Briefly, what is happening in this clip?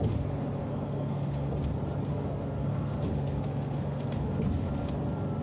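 Steady cabin noise from inside a bus running at speed: a constant low engine hum over road and tyre noise.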